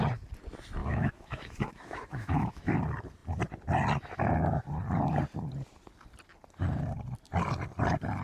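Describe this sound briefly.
Central Asian Shepherd puppies growling in short repeated bursts as they play-fight.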